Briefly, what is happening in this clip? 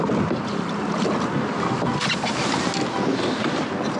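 Small boat being rowed: the oar knocks and clicks irregularly in its metal oarlock, water splashes, and wind rumbles on the microphone.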